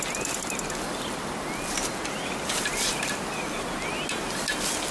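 Rapid ticking of a bicycle freewheel as the bike is wheeled along, stopping about half a second in. Then birds chirping over a steady outdoor hiss, with two sharp clicks a little past the middle.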